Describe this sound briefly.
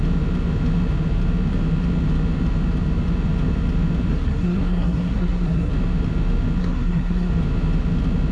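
Steady low rumble of a vehicle driving along a road: engine and road noise, with a few faint steady high tones above it.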